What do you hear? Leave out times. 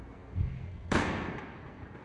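Aerial fireworks shells exploding.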